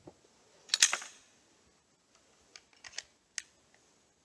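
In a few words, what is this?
pistol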